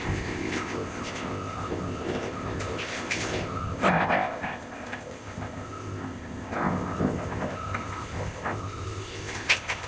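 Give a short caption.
Demolition excavator at work: its diesel engine runs steadily, and its hydraulics whine on and off.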